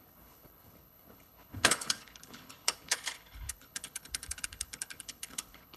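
A payphone being used: a sharp clack about one and a half seconds in, then a quick run of light metallic clicks and clinks as coins go in and the number is dialed.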